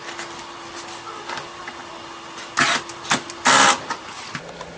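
Handheld 220 V industrial electric screwdriver running with a steady hum while its bit drives into a torque tester. A sharp click comes a little under three seconds in, then a smaller click and a short loud burst.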